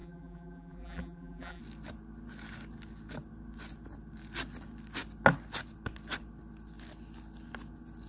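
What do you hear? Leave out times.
Pink snow fizz slime being poked and kneaded by hand, giving scattered crisp crackles and pops, over a steady low hum.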